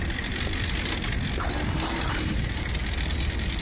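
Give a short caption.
BMX bike being ridden: a steady low rolling rumble with a few light clicks and knocks from the bike.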